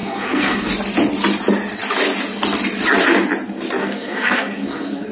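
Cardboard rustling and scraping as a large shipping box is pulled open, then scissors cutting through the cardboard and packing tape in short irregular snips and crackles.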